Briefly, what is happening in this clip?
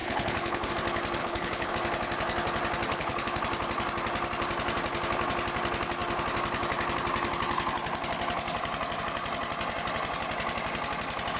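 8 hp single-cylinder diesel water-pump engine running steadily under load, driving the pump, with water splashing from the outlet pipe.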